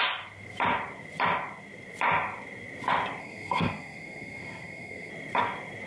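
Kitchen knife chopping cauliflower florets on a cutting board: about eight sharp, unevenly spaced chops, the last one after a pause of nearly two seconds.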